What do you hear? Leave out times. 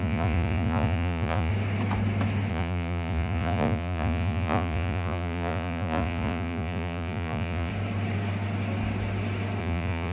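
Coconut milk extractor machine running with a steady low motor hum.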